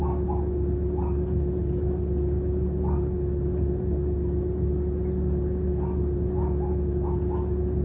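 Steady low hum with a constant mid-pitched tone, heard from inside a car, overlaid by short chirping calls that come in ones and twos about once a second.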